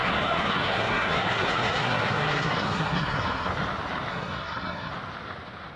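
DB class 01.10 three-cylinder steam locomotive working hard under load, a steady loud exhaust mixed with the rumble of its train, fading away over the last two seconds or so.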